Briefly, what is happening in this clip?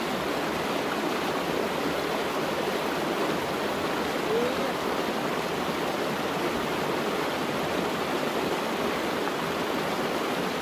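Water rushing in a small stream, a loud, even noise.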